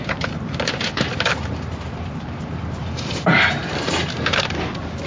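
Wrench working the tight lower bolt of a Miata's clutch slave cylinder: a few light metal clicks, then one sharp clank about three and a half seconds in.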